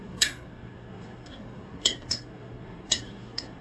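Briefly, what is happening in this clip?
Chopsticks clicking and tapping against dishes while picking up food: irregular sharp clicks.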